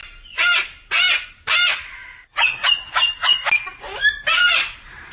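A white cockatoo calling: four loud squawks about half a second apart, then a quicker run of shorter squawks over the next three seconds.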